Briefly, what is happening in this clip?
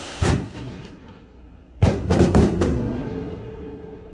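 A 245-shot consumer fireworks cake firing.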